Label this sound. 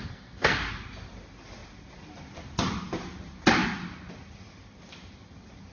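punches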